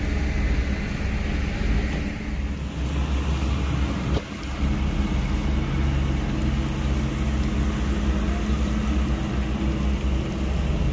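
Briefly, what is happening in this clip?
Heavy-equipment diesel engine running steadily and loudly.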